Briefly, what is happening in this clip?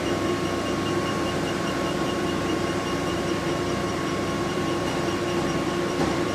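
Steady mechanical hum and whir with a few constant tones, from a diode laser hair-removal machine's cooling system running while its handpiece is glided over the skin.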